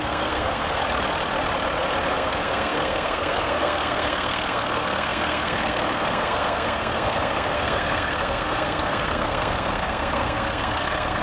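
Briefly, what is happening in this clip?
Vintage tractor engine running steadily while pulling a trailed plough through the soil.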